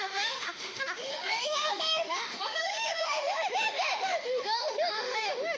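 Several children shouting and squealing excitedly over one another, many high voices overlapping without pause.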